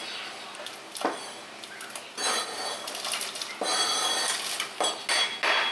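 Chopped celery scraped off a cutting board into a stainless steel pot of boiling water: a scraping, rustling run in the middle with light metal clinks against the pot, and two sharp knocks near the end as the board strikes the pot.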